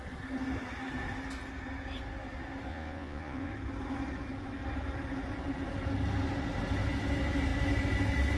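Diesel freight locomotive approaching with its engine running in a steady low drone. It grows louder over the last few seconds as it draws near.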